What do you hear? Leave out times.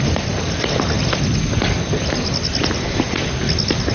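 A steady, high-pitched drone of summer insects.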